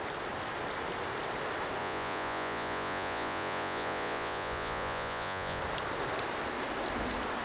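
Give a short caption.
Heavy rain pouring steadily onto flooded ground: a dense, even hiss with scattered sharper drop hits.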